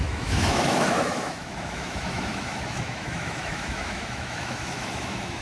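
Small waves washing onto a sandy beach, with wind buffeting the microphone. A louder rush of noise comes about half a second in, then the steady surf and wind carry on.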